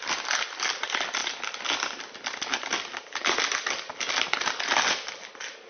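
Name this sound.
plastic bag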